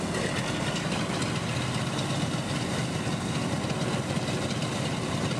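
Boeing B-17's Wright R-1820 Cyclone radial piston engines idling on the ramp: a steady, rough low rumble made of fast firing pulses. The bomber is partway through its engine start, with not all four engines yet running.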